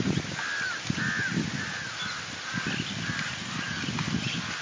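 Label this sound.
bird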